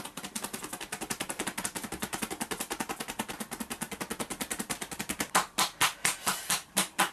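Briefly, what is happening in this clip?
Hands tapping on a person's head and upper back in percussion massage (tapotement).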